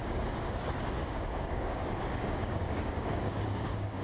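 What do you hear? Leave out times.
A freight train of autorack cars rolling past on the track, a steady loud rumble and rattle of wheels on rail with a continuous low hum.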